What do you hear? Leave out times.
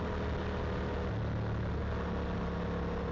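Yamaha TRX850's 849 cc parallel-twin engine pulling under load, heard from onboard the motorcycle with wind rush over it. The engine note climbs slowly and dips briefly a few times.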